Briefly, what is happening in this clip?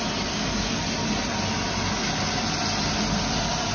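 Kitchen tap running steadily into a stainless-steel sink and colander, a constant hiss of water.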